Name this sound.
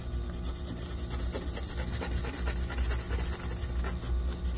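pencil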